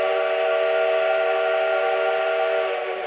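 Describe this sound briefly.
C62 2 steam locomotive's whistle blown wide open: one long, loud blast of several notes sounding together as a chord, held steady over a hiss of escaping steam.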